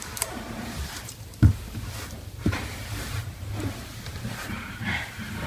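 Rubber grout float sweeping and scraping grout across glazed ceramic subway tile. Faint smearing strokes with a few light knocks of the float against the tile.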